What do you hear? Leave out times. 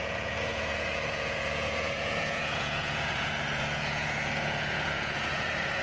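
Farm tractor's diesel engine working as it pulls a tillage implement across the field, steadily getting louder as it comes closer.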